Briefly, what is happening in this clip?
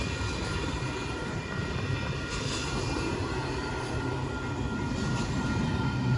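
Double-stack intermodal well cars of a Union Pacific freight train rolling by: a steady rumble of steel wheels on rail with scattered clanks, and a steady high-pitched ringing note over it throughout.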